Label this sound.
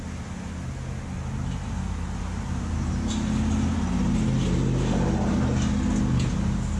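vehicle engine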